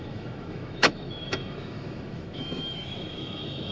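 Steady low rumble of a car on the move, heard from inside the cabin. Two sharp clicks come about a second in, and a faint thin high tone sounds through the second half.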